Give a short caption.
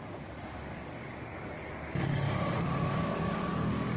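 Road traffic passing: trucks, a car and motorbikes, engines running with tyre noise.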